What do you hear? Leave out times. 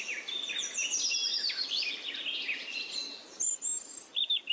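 Birds chirping and singing in a dense chorus of quick rising and falling notes, with a steady high-pitched insect buzz that comes and goes several times.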